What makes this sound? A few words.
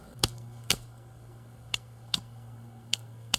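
knife carving wood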